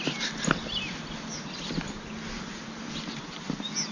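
Birds chirping all around, short rising and falling notes from several birds, over a steady low hum, with a few sharp clicks.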